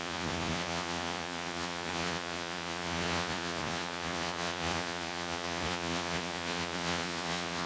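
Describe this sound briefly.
Swollen Mohawk River floodwater rushing, a steady loud rush of water.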